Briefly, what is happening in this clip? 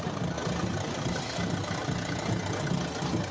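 Vintage tractor engine running steadily at low revs, a close, even low engine note.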